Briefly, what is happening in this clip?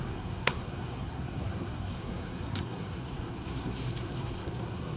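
Steady kitchen background hum and hiss, with a few light, sharp clicks and taps as a knife skins and trims sea bream fillets on a plastic cutting board.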